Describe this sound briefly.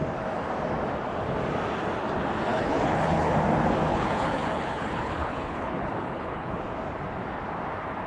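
Jet airliner passing.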